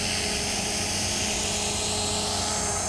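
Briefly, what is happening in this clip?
Blade 450 electric RC helicopter's motor and rotor blades whining, growing louder as it comes in close to hover and land.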